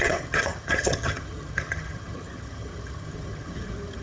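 Tarot cards being handled and shuffled: a quick run of soft clicks and riffles in the first second and a half, then only faint card handling.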